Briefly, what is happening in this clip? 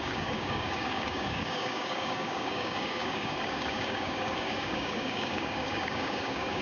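Gas burner running steadily under a large steel kadai of simmering chicken curry: a constant rushing noise with a few faint steady tones in it.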